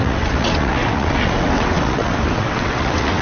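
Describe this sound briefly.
Outdoor ambience: steady road-traffic noise with a low rumble, scattered small clicks and voices in the background.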